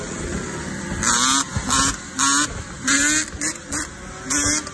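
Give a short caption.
Dirt bike and ATV engines revving in short, repeated blips, each rising quickly in pitch, over a steady rumble of engines and traffic.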